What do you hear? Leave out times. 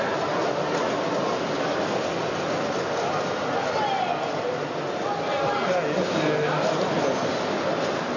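Steady chatter of many overlapping voices in a crowded hall.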